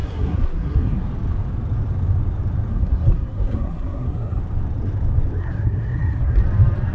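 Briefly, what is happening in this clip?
A steady, churning low rumble of wind buffeting the microphone on a moving bicycle, over road traffic noise.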